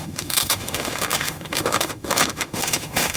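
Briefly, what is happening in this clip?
Thin black plastic bin bag crinkling and crackling as it is pulled open and folded back by hand, with a few sharper snaps of the plastic.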